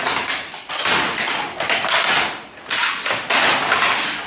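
About a dozen sharp, irregular taps and knocks of a hard object, each trailing off in the echo of a bare room.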